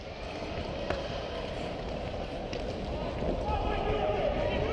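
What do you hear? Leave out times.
Youth ice hockey game in play: sticks and puck clacking on the ice and boards, with shouting voices echoing around the rink.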